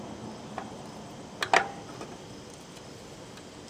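Two sharp metallic clicks close together about one and a half seconds in, a hand tool knocking against the metal parts inside an old DC welder, over faint steady insect chirping.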